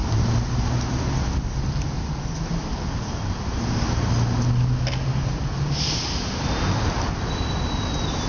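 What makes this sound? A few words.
traffic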